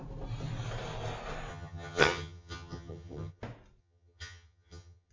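Cardboard box with a paper sleeve being handled and the sleeve slid off: a rubbing, scraping sound for about three and a half seconds with a sharp tap just past two seconds, then three short light taps.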